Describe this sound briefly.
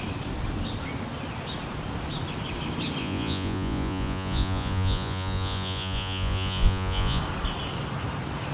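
Small birds chirping and calling on and off in the trees, over a steady hiss from the camera's automatic gain control and a low background rumble.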